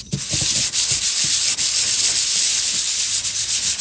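The aluminium housing of a VW TDI ALH vacuum pump being rubbed back and forth by hand on flat 600-grit sandpaper: a steady gritty scraping, after a few light knocks at the start. The part is being lapped flat to take scratches out of its face, so that the pump works properly again.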